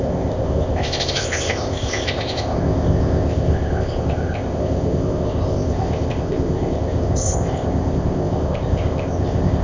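Harsh, raspy parrot squawks, one run about a second in and a shorter one near the end, over a steady low rumble.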